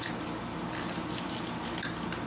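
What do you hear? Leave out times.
Thin clear plastic film crinkling and crackling in irregular bursts as it is peeled off a glass plate, over a steady low hum.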